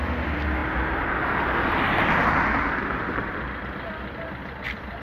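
A car passing along the street: its tyre and engine noise swells to a peak about two seconds in, then fades away.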